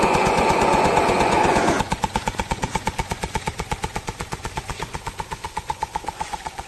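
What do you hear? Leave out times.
Homemade free-piston hot air engine running, its piston beating in a rapid, even rhythm.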